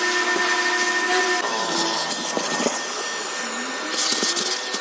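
Shop vacuum cleaning a car's interior, running steadily with a whine over hiss. About one and a half seconds in its tone changes and the sound turns rougher, with a few short knocks.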